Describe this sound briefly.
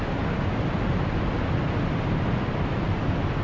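Steady, loud rush of whitewater rapids, heard up close from a kayak running through them.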